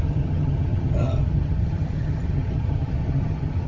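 Steady low rumble of a car driving along an asphalt road, heard from inside the cabin: tyre and engine noise.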